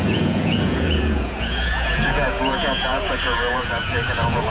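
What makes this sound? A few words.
boat motor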